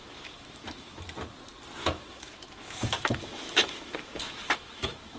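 Scattered light knocks and scrapes of a door panel being handled and fitted into the mouth of a wood-fired oven, a dozen or so separate short knocks with quiet between them.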